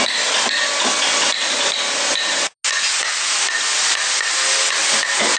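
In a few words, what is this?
axe chopping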